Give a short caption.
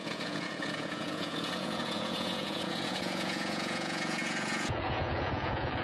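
Small petrol engine of a ride-on garden tractor running steadily, growing louder as it drives up close.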